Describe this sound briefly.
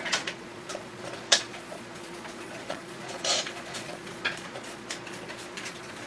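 Irregular small clicks and ticks of a screwdriver turning screws in the plastic body of a toy robot, with the plastic shell knocking lightly as it is handled.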